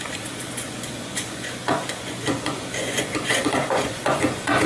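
Small clicks and taps of a screwdriver and a small bolt against the plastic and metal parts of a robot kit chassis as the bolt is fitted. It is quiet for the first two seconds, then scattered clicks come, closer together near the end.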